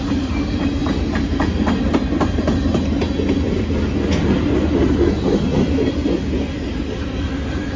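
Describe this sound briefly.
Freight train cars rolling past close by: a steady rumble of steel wheels on rail under a constant hum.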